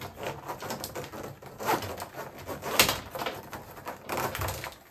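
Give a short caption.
Handling noise as a dishwasher's plastic fill hose is unclipped from its holders and pulled free: irregular knocks, clicks and rubbing, with a few sharper knocks.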